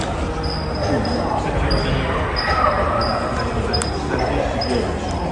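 Ambience of a large hangar hall: indistinct visitors' voices and low thuds over a steady rumble. A faint high tone comes and goes in short dashes, and there is one sharp click about four seconds in.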